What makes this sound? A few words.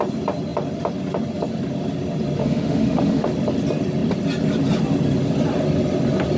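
knife chopping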